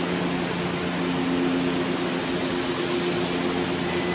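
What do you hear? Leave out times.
São Paulo Metro J-fleet train pulling out of an underground station.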